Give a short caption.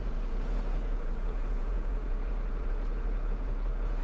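City street traffic.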